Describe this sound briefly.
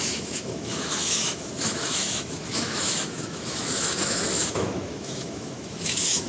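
Dry, dusty sand-cement chunks crumbled and rubbed by hand, making gritty crunching and crumbs trickling in irregular bursts. It includes a palm rubbing and swirling over the powdery face of a round cement block.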